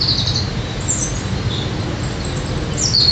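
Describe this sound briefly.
Small songbirds chirping and trilling in short phrases.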